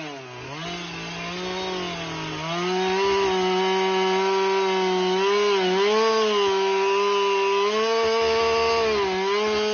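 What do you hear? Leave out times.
Chainsaw carving into an upright wooden log, its engine pitch rising and falling as the throttle is worked.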